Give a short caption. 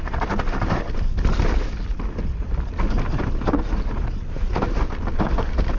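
Electric mountain bike rattling and knocking as it descends rough forest singletrack: a dense, continuous run of clatters from the bike and tyres on roots and stones, over a steady low wind rumble on the helmet-mounted microphone.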